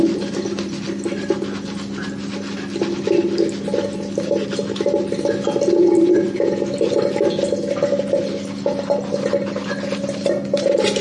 Bunyi no.6 piring nyuci ver 2
washing ambience fx